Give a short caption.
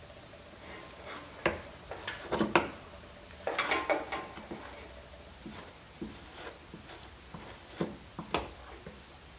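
Hot plastic-welder tip scraping and tapping against the plastic of a headlight housing as it melts the cracked mounting tab. Irregular light clicks and scrapes come in clusters, with a faint steady hum underneath at times.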